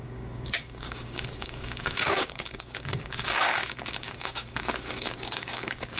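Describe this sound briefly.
Crinkling and rustling of a trading card pack's wrapper, with light clicks as the cards are handled.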